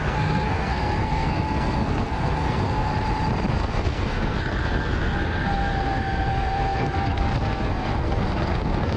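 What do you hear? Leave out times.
Go-kart lapping at speed.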